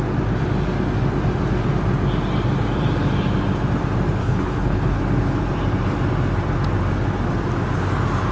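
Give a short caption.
Steady engine drone with several fixed low hum tones, holding an even level.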